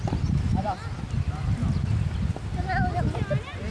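Children's voices calling out at a distance on an open ground, short high-pitched shouts about a second in and again near three seconds, over a steady low, uneven rumble.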